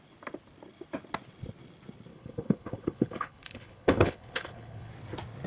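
Scattered light clicks and knocks of hands and tools working on a plastic washing machine casing, with a louder clatter about four seconds in.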